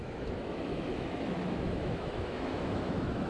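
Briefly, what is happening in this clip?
Steady wash of ocean surf with wind buffeting the microphone.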